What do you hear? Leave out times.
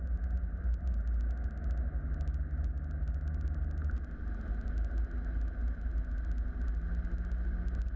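Cozy Mk4 canard aircraft's rear-mounted pusher engine heard from inside the cockpit during the landing rollout and taxi, over a deep steady rumble.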